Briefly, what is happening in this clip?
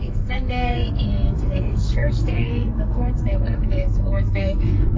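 A woman talking inside a moving car, over the steady low rumble of the car's engine and tyres heard in the cabin.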